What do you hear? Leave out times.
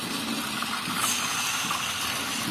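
Battery-powered toy trains running on circular plastic track: a steady whir of small electric motors, with occasional clicks as the wheels pass over the track.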